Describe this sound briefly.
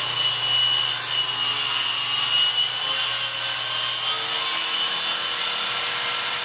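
Circular saw cutting through a sheet of plywood while run along a homemade vertical panel-saw rig. The motor runs steadily under load, its pitch dipping and recovering a few times.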